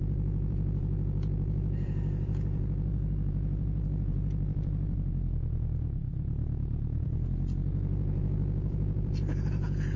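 Drift car's four-cylinder engine idling, heard from inside the cabin; about halfway through the revs sag briefly and then pick back up.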